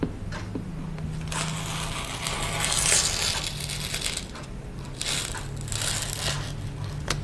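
Rotary cutter rolling through layers of rayon fabric on a cutting mat, a crunchy, crinkly cutting sound in two strokes: a longer one from about one and a half seconds in and a shorter one just after the middle.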